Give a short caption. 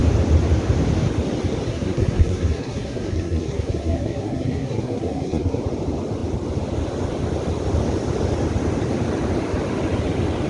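Ocean surf breaking and washing on a sandy beach, a continuous rush that swells and eases slowly, with wind buffeting the microphone.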